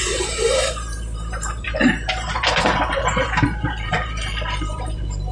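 Diesel engine of a JCB backhoe loader running with a steady low drone while it works, with scattered clicks and knocks as the bucket dumps soil into the trolley and the boom swings back down to dig.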